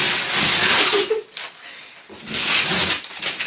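Wrapping paper being torn and rustled off a cardboard gift box, in two spells of crackling: one about two seconds long at the start, a second shorter one after a brief pause.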